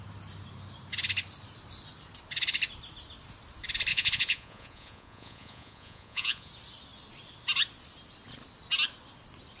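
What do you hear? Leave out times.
Small songbirds chirping.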